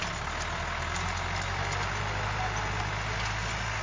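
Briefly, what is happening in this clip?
Sonalika tractor's diesel engine running steadily while pulling a tine cultivator through the soil.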